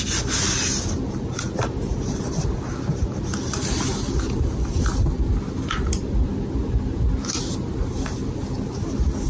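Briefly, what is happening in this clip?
Handling noises from an IWI Uzi pistol being reassembled on a towel: cloth rustling and scattered light clicks and scrapes of the gun's parts, over a steady low hum.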